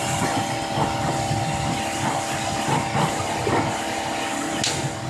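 Pressure washer running with a steady hum, its spray hissing against the metal side of a truck's trailer. A single sharp click about four and a half seconds in.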